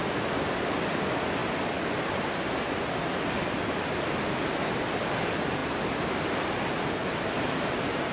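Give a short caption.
Steady rushing of a large waterfall and the white-water rapids below it, Maria Cristina Falls.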